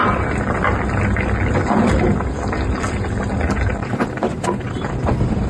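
Raw shrimp landing in a thick curry in a clay pot with a loud wet plop, then a wooden spatula and ladle stirring it, giving scattered light clicks and scrapes against the pot.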